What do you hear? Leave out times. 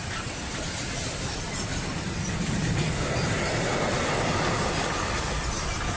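Train rolling past on the rails, its wheels rumbling steadily.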